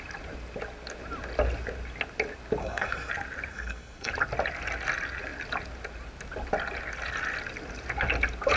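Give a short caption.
Double-bladed kayak paddle stroking through calm sea water: irregular splashes as the blades dip in and pull out.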